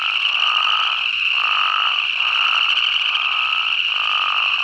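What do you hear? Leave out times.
Chorus of spadefoot toads calling.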